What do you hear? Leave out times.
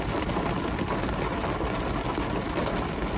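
Steady rain falling on a car window, an even hiss dotted with many small drop ticks.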